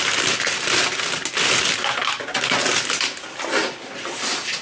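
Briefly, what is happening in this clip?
Plastic shopping bags rustling and crinkling in irregular bursts as groceries are taken out and set down, ending with a thin plastic produce bag around a head of lettuce being handled.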